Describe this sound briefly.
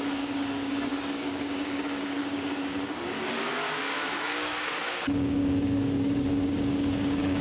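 Drag cars' engines revving at the starting line: several engine notes rise and fall together.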